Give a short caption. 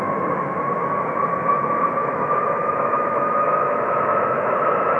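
Twin-engine jet airliner's turbofan engines running steadily as it taxis onto the runway.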